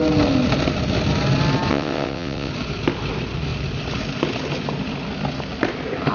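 Skateboard wheels rolling on concrete, a steady rumble broken by scattered sharp clicks and knocks from the board.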